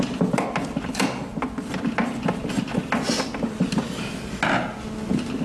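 Hands and a screwdriver working on the plastic housing of a 3D sublimation vacuum machine: a quick, uneven run of small clicks and knocks, with a brief scrape about three seconds in and a louder knock about four and a half seconds in.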